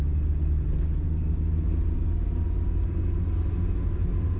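Hillman Imp's small rear-mounted all-aluminium four-cylinder engine running steadily as the car drives along, heard from inside the cabin with low road rumble.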